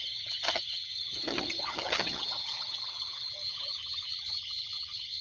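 Steady high-pitched chorus of night insects, with brief rustling and light splashing of footsteps in mud and shallow water about a half and one and a half seconds in.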